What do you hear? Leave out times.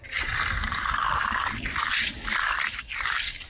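A steel hand edging tool scraping along the edge of a freshly floated concrete slab while the edge is touched up. There is a long run of back-and-forth strokes.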